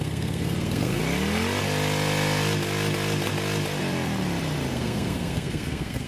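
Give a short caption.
2019 Harley-Davidson Sportster 48's air-cooled 1200 cc V-twin running through its stock exhaust.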